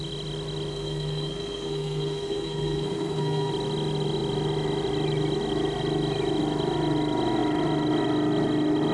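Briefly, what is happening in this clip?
Blimp's engines and propellers droning, growing steadily louder as it approaches overhead, with a slow regular throb.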